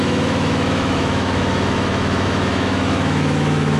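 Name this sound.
tractor engine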